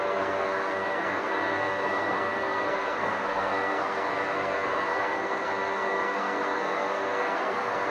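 Steady running noise of a vehicle driving through a road tunnel, with a faint high whine held throughout.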